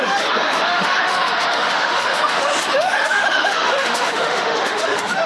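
Studio audience laughing steadily, with panellists laughing along.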